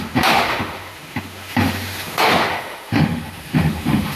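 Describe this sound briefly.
Correfoc fireworks going off.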